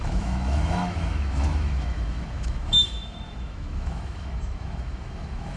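Low, steady rumble of a motor vehicle, with a brief high whistle-like chirp about three seconds in.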